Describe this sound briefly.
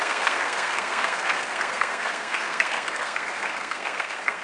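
Audience applauding.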